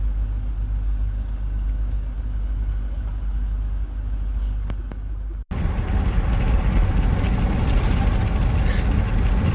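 Steady low rumble of a car's cabin noise. After an abrupt cut about five seconds in, louder engine and road noise inside a Mitsubishi SUV driving at highway speed.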